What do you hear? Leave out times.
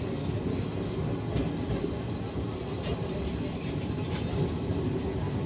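Passenger express train running at speed, heard from a coach doorway: a steady rumble of wheels on rails with a few sharp clicks as the wheels cross rail joints.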